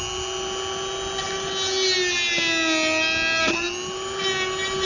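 Dremel rotary tool running at high speed with a steady high whine, grinding out a drilled hole to widen it. The pitch sags whenever the bit bears down on the material, around the middle and again near the end, with a short click about two thirds of the way in.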